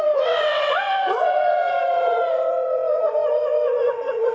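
Dalmatian howling: long, slowly falling notes with a wavering edge, with a second howling voice overlapping at times.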